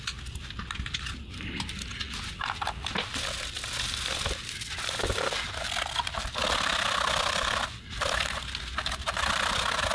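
Sharp plastic clicks and knocks as a small screwdriver works a screw and the plastic radio case is handled, then a tissue rubbing and crinkling over the case as it is wiped, in spells of a second or two with clicks between.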